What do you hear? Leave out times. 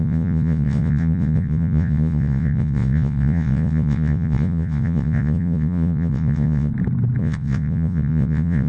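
A steady, loud, low engine drone that holds an even pitch throughout, with no revving.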